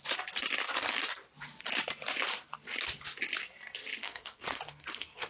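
Crunchy corn chips being bitten and chewed close to the microphone, in a run of irregular crisp crunches, with the foil chip packet crinkling as a hand reaches into it.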